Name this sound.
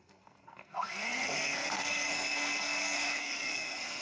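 hand mixer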